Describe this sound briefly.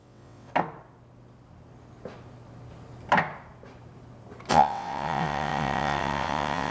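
Drill press running with a low hum.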